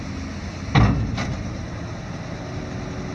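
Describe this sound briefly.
A 1970 Dodge dump truck's engine runs while its hydraulic hoist tips the dump box up, with two loud bouts of noise and sharp clicks as the box rises.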